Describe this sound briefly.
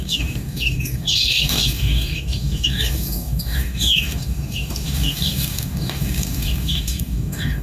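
Young chickens peeping: a steady stream of short, high-pitched cheeps.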